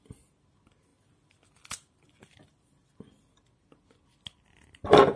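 Unripe green walnut being forced open to crack its hardening shell: a few light clicks, then, about four and a half seconds in, a loud crackling, creaking tear as the shell strains and splits.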